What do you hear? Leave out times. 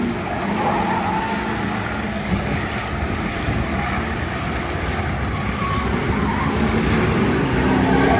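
Several race cars' engines running as they lap an oval track, a steady mix of engine noise whose pitches rise and fall a little as the cars accelerate and lift.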